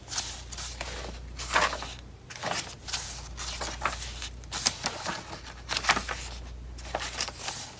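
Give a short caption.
Paper pages of a handmade journal being turned one after another, the stiff, stained vintage sheets rustling and swishing with each turn at an uneven pace.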